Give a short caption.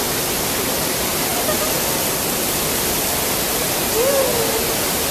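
Artificial downpour of the Rain Room installation, water falling in dense streams from a ceiling grid onto the floor: a steady, even hiss of heavy rain.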